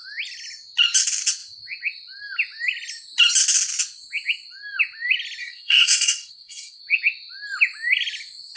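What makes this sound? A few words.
bird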